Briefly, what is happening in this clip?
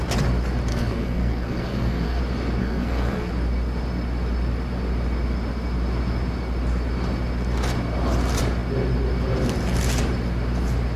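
A steady low hum, with a few brief, faint rustles of Bible pages being turned as the reader searches for the right chapter.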